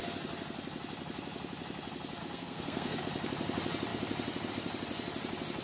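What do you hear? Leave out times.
Sawmill machinery running steadily while a saw cuts mahogany.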